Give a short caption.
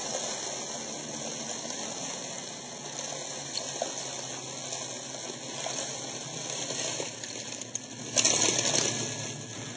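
Upright vacuum cleaner running over bath salt and rice on carpet.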